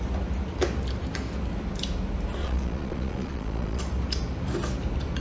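Chopsticks clicking against each other and the plate while picking up food: a handful of scattered sharp clicks.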